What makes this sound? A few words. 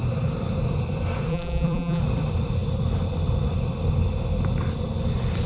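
blowtorch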